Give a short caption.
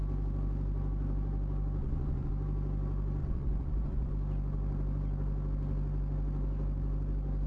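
Narrowboat's diesel engine running under way.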